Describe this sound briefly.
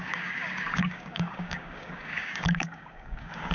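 Seawater sloshing and splashing around a camera as it bobs in and out of the water at the surface, with scattered clicks and knocks.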